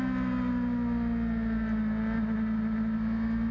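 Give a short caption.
Sport motorcycle engine running at high revs, heard from its own onboard camera.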